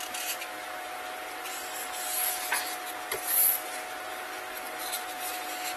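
Paper rustling as a comic book page is turned by hand: a soft brushing about two seconds in, then a brief, louder swish about three and a half seconds in.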